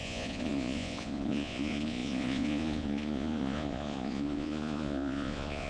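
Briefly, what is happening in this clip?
Off-road dirt bike engine running under load, its pitch rising and falling over and over as the throttle is worked on a trail.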